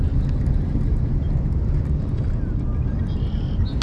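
Wind buffeting the microphone: a steady, gusty low rumble, with one sharp click near the end.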